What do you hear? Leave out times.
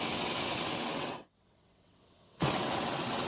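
A hot air balloon's propane burner firing in bursts.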